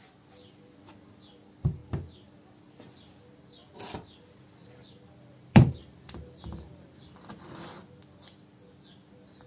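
A handful of sharp knocks and clatters, the loudest about five and a half seconds in, with small birds chirping faintly throughout.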